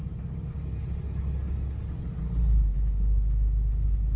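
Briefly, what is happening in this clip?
Road traffic noise.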